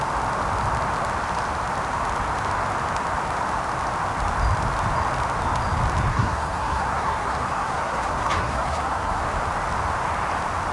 Berlin Buch, Deutschland - electric buzz
electric crackling from newly build 380kV high voltage power line, passing-by train
(Sony PCM D50)
26 January, 13:54